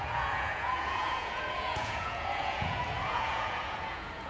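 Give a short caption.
Gym hall chatter: many girls' voices talking and calling over one another.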